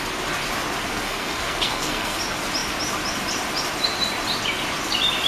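Steady rain hiss with an occasional sharp drip close by. From about two seconds in, a songbird sings a run of short, quickly repeated notes that step down in pitch toward the end.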